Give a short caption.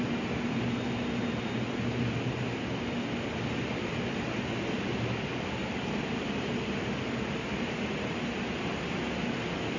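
Indian Railways passenger coaches rolling slowly past a platform.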